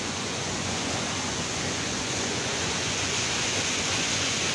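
Steady rush of flowing water from a small river, growing a little louder toward the end.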